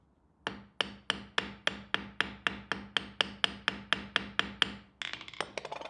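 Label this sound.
hammer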